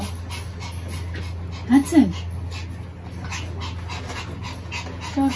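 A small dog panting in quick, even breaths, with a short whine about one and a half seconds in, over a steady low hum.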